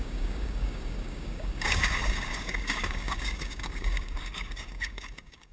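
Landing net scooping a flathead out of the lake, with splashing and water streaming and dripping from the mesh. It starts suddenly about two seconds in and fades away near the end. A low rumble of wind on the microphone runs under it.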